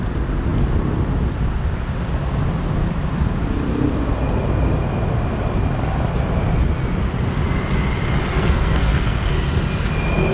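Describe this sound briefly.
Steady low rumble of road and traffic noise heard from a moving vehicle.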